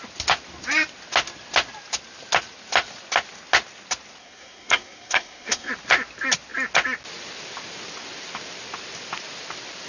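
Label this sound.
knife chopping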